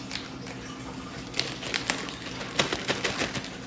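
Thin clear plastic bag crinkling as it is handled, a scatter of light crackles starting about one and a half seconds in.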